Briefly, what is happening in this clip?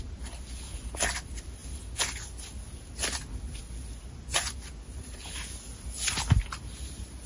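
Thick cloud slime, set into a doughy cloud cream, being stretched and squeezed by hand: irregular sizzly crackles as its fibrous strands pull apart.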